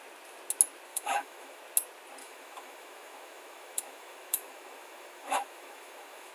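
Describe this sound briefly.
Computer mouse clicking: a dozen or so short sharp single clicks at irregular intervals, with a few softer, duller sounds between them, over a faint steady hiss.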